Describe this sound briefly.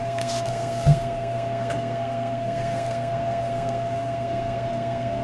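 A steady electrical hum with a constant high tone runs under faint rustles and taps of card boxes being handled.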